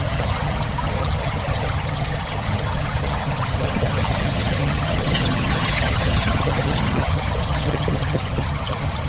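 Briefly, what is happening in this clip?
Shallow river riffle rushing steadily over stones, with a couple of brief sharp knocks.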